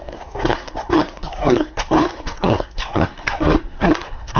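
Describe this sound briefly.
Close-up crunching and chewing of a dry, crumbly green powdery slab.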